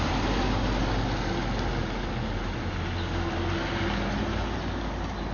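A motor vehicle driving past close by on the street: a steady rush of engine and tyre noise that starts suddenly and slowly fades.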